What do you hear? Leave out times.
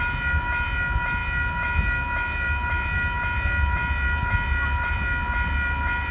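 Railway carriages of a heritage train rolling past close by with loud wheel and running noise.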